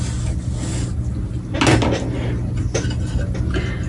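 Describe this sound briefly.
Pencil scratching on paper while marking the corners of a printed design, with paper rustling under the hands.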